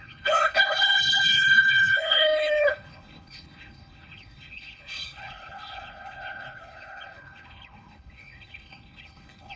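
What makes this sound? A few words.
rooster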